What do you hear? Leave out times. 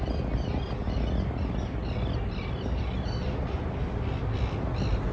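Birds calling repeatedly in short chirps over a steady low rumble.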